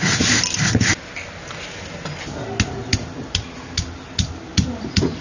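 Stone roller rubbed back and forth on a flat grinding stone, a gritty scraping that stops a little over half a second in. From about two and a half seconds in, the stone is knocked down onto the slab about two and a half times a second, crushing sliced onion.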